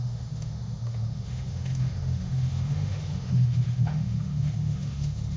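Water poured from a glass jug into a stainless steel pot over fish bones, vegetables and lemon slices, filling it to cover the ingredients for fish stock; the pour stops near the end.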